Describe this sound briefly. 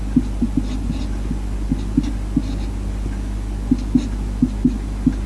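Felt-tip marker writing on paper: faint short taps and strokes at an uneven pace as figures are written out.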